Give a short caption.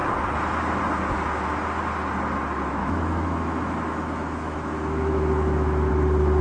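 Mercedes-AMG GLC 43 Coupé driving along the road, a steady rush of driving noise over a low drone that steps to a new pitch a few times.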